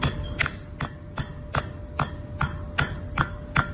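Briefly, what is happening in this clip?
Hand hammer striking a steel knuckle nail plate laid on a wooden block, driving its teeth into the wood.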